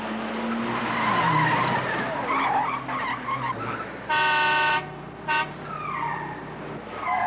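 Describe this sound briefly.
Car chase: car engines revving hard and tires squealing, the pitch climbing and falling as the cars accelerate and corner.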